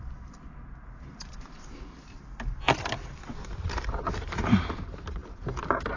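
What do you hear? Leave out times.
Handling of a car radio's wiring harness: cables, plugs and connectors rustling and clicking.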